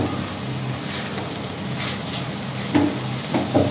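Silicone spatula stirring and scraping a dry coconut-and-chhana filling in a nonstick karai, with scraping strokes about once a second over a steady sizzling hiss.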